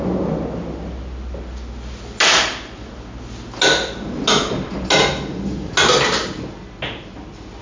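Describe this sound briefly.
X-ray tube head and its support arm being moved into position by hand: a string of sharp metallic clunks and clicks, about six in all.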